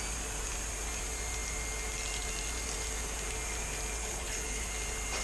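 Steady low hum and hiss of background room noise, with a few faint light clicks in the middle and one more near the end.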